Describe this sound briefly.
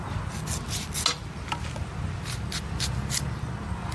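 Kitchen knife clicking and scraping as a ripe mango is peeled and sliced, with sharp knocks of the blade.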